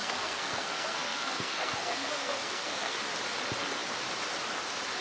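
Steady rushing of running water, with a few faint low knocks.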